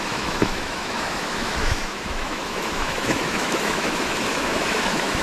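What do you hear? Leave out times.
Small mountain creek cascading over rocks, a steady rush of running water, with a few short knocks scattered through it.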